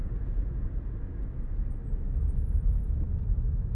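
A steady low rumble, with faint high-pitched chirps from about two seconds in.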